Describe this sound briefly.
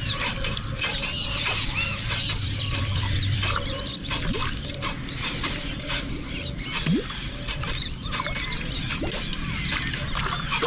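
Marsh ambience: a steady high-pitched insect drone with many short animal chirps and calls scattered through it, and a low hum that comes and goes over the first two-thirds.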